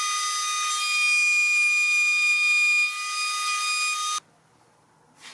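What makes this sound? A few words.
router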